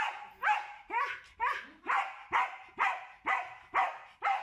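Shetland sheepdog giving a steady run of short barks, about two a second, its complaining after being groomed.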